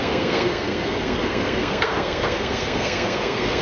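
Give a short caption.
Freight train rolling past, its wagons' wheels clicking over the rail joints in a steady, unbroken run.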